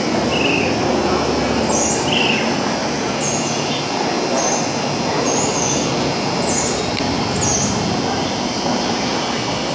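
Small birds chirping, short high chirps repeating about once a second, over a steady low background hum. A single sharp click comes about seven seconds in.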